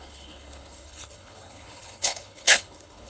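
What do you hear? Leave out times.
A sheet of A4 paper torn along the edge of a plastic ruler.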